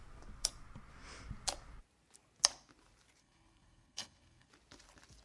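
Thick, cream-cheese-textured slime with small beads being squished and pressed by hand, giving scattered sharp clicks and pops. A low background hum cuts off about two seconds in.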